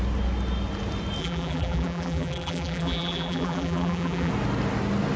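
Boiled water poured steadily from a steel pan into a bowl of cauliflower florets, splashing as the bowl fills, over a low steady hum.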